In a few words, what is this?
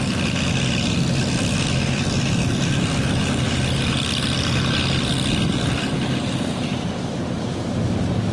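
engine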